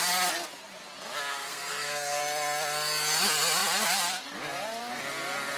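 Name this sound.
motocross bike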